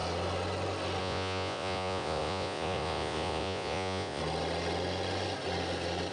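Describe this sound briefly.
Off-road 4x4 vehicle engine running continuously, its revs slowly rising and falling as it works along.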